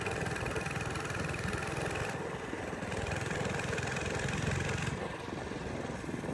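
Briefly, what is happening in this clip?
Mini bike's small engine running while the bike is ridden, now going after a kink in its fuel line was taken out. The engine note shifts a few times.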